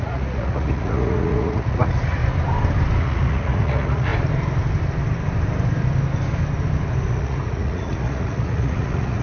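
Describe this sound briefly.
Street traffic: a steady low engine rumble from vehicles on the road.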